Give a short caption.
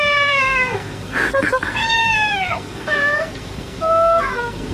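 A cat meowing several times.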